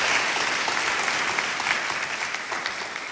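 A congregation applauding in praise. The clapping is faint and dies away toward the end.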